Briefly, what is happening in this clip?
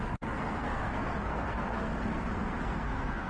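Steady road traffic noise from cars and other vehicles passing along a busy city street.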